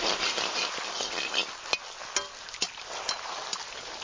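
Fuchka (pani puri shells) sizzling in deep hot oil in an iron wok as they puff up, stirred and splashed with a perforated metal skimmer. A steady sizzle with frequent sharp clicks and pops.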